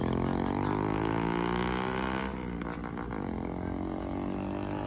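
Motor vehicle engine running and revving, its pitch climbing slowly, then changing abruptly about halfway through and running on steadier.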